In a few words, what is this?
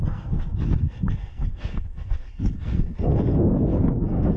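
footsteps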